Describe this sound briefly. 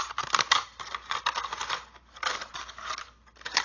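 Scissors cutting through the side of a thin plastic water bottle: a quick, irregular run of clicking snips with the crackle of the plastic, pausing briefly a few times.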